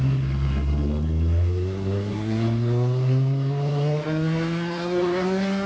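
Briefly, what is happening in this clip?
Honda K24A2 2.4-litre four-cylinder engine in a Civic Si making a pull on a chassis dyno, its note rising steadily in pitch, with a heavy low rumble early on. On this pull the engine runs short of fuel and goes lean, with the injectors at about 92% duty cycle.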